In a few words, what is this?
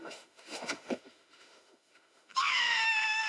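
human voice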